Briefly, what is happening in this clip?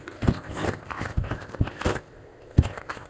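A cardboard shipping box being wrestled open by hand, with paper and cardboard crinkling and tearing, interrupted by irregular sharp knocks and scrapes.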